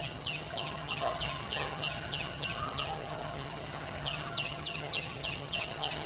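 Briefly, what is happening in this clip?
Insects in the grass.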